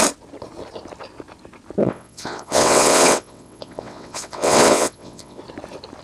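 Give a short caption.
A person slurping instant noodles from a cup in four loud, noisy slurps.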